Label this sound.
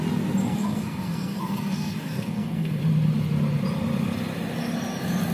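vehicle engine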